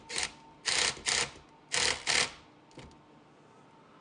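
Hand ratchet wrench clicking in short back-and-forth strokes: three quick pairs of strokes in the first two and a half seconds, then it stops.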